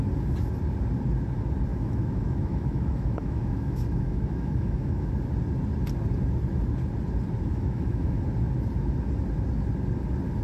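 Steady cabin noise inside a Boeing jet airliner on its descent: a constant low rumble of the engines and rushing air, with a faint steady whine above it.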